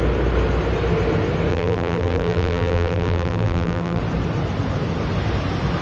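Steady traffic noise from a toll road close by, vehicles passing continuously with a low rumble and hiss. An engine hum rides on top and fades out about three seconds in.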